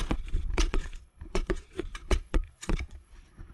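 A quick, irregular run of sharp knocks and clatters, about three a second, each with a dull thud beneath it: tools and car parts being handled and knocked right against the camera during race-car repair work.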